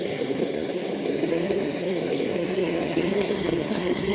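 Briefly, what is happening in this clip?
KJ66 model turbojet running on its first start, a steady rush of jet noise with a high turbine whine.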